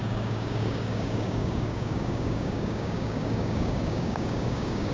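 Ocean surf breaking and washing up a sandy beach, a steady rushing sound, with a single sharp click about four seconds in.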